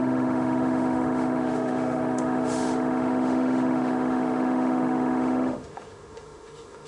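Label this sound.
air compressor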